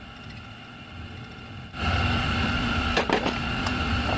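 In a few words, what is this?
machine motor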